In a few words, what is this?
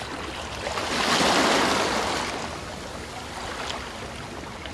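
ocean waves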